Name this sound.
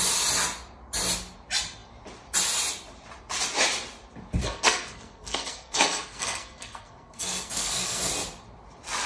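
aerosol spray can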